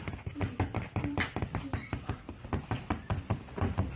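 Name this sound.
puppy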